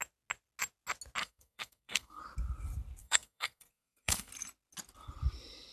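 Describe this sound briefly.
Flint hand axe being knapped with a soft antler billet.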